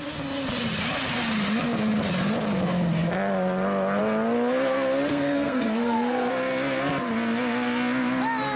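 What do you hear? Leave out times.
Rally car engine at high revs.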